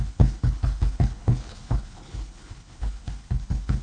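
An ink pad dabbed repeatedly onto a wooden stamp to ink it: dull taps about three or four a second, fainter for a moment in the middle.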